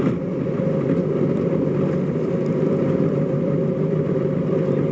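Motorboat engine running steadily at low speed while towing a rider on an inflatable tube, a continuous low hum.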